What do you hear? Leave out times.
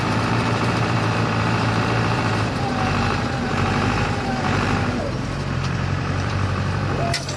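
John Deere tractor's diesel engine running steadily under load while towing another tractor, heard from inside its cab.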